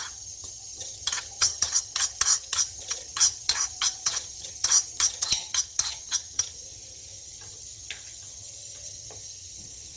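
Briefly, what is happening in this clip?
A metal spoon stirring and scraping sesame seeds as they dry-roast in a small pan.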